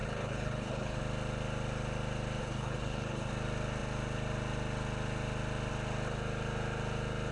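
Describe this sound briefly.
Small gasoline engine of a hydraulic log splitter running steadily.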